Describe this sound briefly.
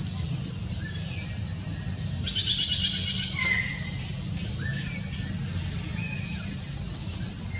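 Steady high-pitched drone of forest insects.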